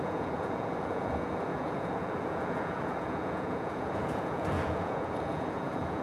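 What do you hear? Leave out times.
Cabin noise of a Nova Bus LFS city bus under way: a steady engine and road rumble.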